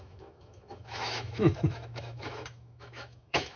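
Small stamped-steel chainsaw bucking spikes being handled and slid across a metal bench top: scraping and light metal clinks, with one sharp metallic click near the end.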